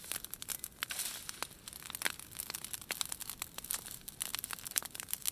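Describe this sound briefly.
Burning brush pile crackling, with many sharp irregular pops and snaps of dry wood.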